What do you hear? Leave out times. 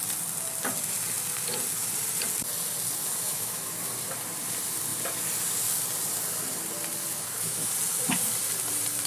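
Marinated beef ribs (galbi) sizzling on a hot grill.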